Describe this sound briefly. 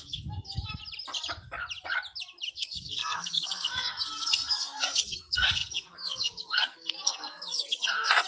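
Continuous rapid high-pitched bird chirping.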